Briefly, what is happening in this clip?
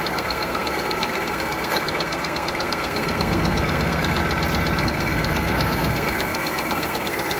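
Mercruiser engine running steadily, pumping cooling water through a newly replaced Alpha water pump.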